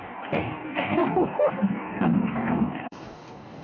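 A sudden bang about half a second in, followed by shouting voices and a second knock a little after two seconds. The sound then cuts off abruptly to a steady background noise.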